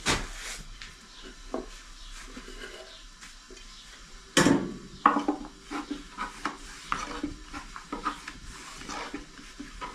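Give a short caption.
Long, thin wooden rolling pin working a sheet of flatbread dough on a cloth: quick, irregular clacks and taps as it is rolled and lifted.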